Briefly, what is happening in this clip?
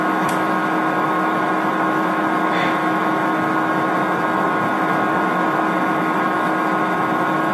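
Steady electrical hum with a constant hiss underneath. A few faint clicks come and go, from work on the phone's tiny screws with a precision screwdriver.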